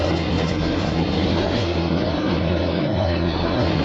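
Electric mixer running steadily, beating the wet ingredients of a cake batter, with an even hum.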